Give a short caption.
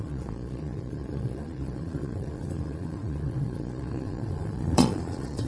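Gas stove burner running with a steady low rumble under the pan.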